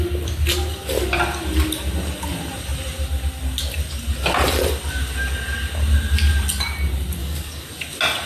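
Eating noodle soup: spoons and chopsticks clinking against ceramic bowls, with slurping of broth. A few separate clinks, the loudest about halfway through, over a low steady hum.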